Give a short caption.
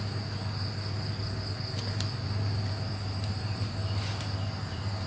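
Insects chirring steadily at a high pitch in the background, over a low steady hum, with a few faint clicks.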